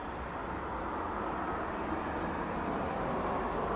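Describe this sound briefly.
Distant rumble of a Boeing 777-300ER's GE90 jet engines at cruise altitude, heard from the ground as a steady roar that slowly swells.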